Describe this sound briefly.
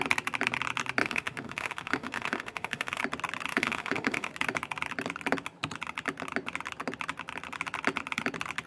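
Fast typing on a Razer BlackWidow V4 75% mechanical keyboard with stock Razer Orange tactile switches, its case foamed and tape-modded.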